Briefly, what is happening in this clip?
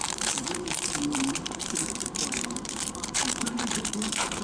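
Foil trading-card pack wrapper crinkling as hands handle it and pull it open.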